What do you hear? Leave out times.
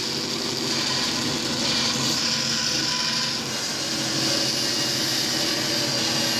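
Shop Fox W1729 bandsaw running and cutting through a yellow cedar plank to rough out a paddle blank.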